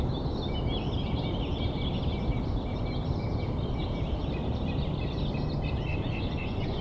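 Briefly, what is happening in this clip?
Birds calling and chirping at daybreak over a steady low background noise of the lakeside.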